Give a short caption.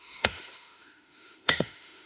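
Axe chopping into a birch log.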